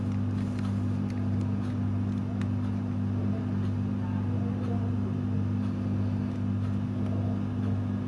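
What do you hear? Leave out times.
A steady low hum, with faint distant voices and scattered faint clicks.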